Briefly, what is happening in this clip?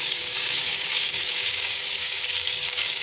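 Cumin seeds, a bay leaf and red chillies sizzling in hot oil in a nonstick frying pan: the tempering (tadka) stage.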